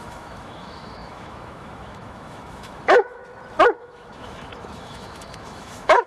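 A dog barking three times: two short barks under a second apart a little past the middle, then a single bark near the end, over a steady background hiss.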